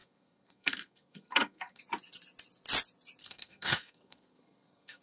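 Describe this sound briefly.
Cordless impact driver driving screws into a concealed cabinet hinge.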